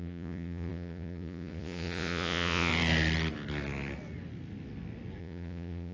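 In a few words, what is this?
motorcycle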